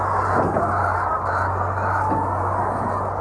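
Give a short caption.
A large flock of white laying hens clucking and calling together in a dense, continuous din, over a steady low hum.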